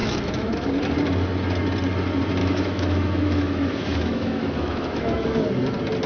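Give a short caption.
Off-road dump truck engine running from inside the cab while the bed is tipped to dump a load of logs, its pitch stepping up and down as it is revved under the hoist's load.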